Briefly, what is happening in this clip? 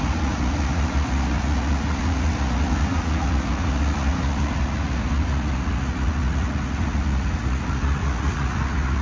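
Tour boat's engine running steadily with a heavy low rumble and a hiss over it.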